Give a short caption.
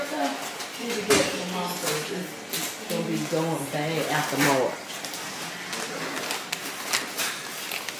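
Indistinct talking in the background, with a few sharp knocks and clatters of things being handled in a kitchen.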